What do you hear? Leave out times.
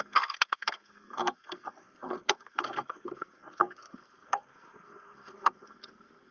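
Metal hand tools and parts clinking and clattering against an engine during hand work, an irregular run of sharp clicks and clanks with short pauses between clusters.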